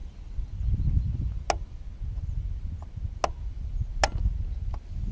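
A 5 mm Allen key working a hex screw loose on a Yamaha R15 V3's rear brake caliper: a few light metallic clicks of the key and screw, three of them sharper, over a low rumbling background noise.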